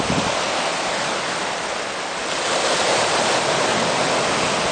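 Loud, even rushing noise that swells about two and a half seconds in and eases slightly near the end.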